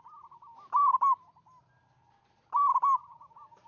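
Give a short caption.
Zebra dove (perkutut) cooing its repeated call.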